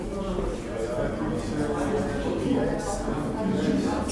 cologne, stadtgarten, atelier kaler
vernissagepublikum im ateier von m.kaler
stereofeldaufnahmen im september 07 nachmittags
project: klang raum garten/ sound in public spaces - in & outdoor nearfield recordings
2 May